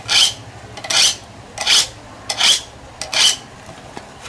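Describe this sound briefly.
A blade being sharpened by hand.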